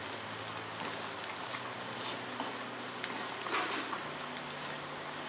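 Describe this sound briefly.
Sliced vegetables sizzling in a non-stick frying pan as they are stir-fried, with a wooden spatula scraping and knocking against the pan a few times.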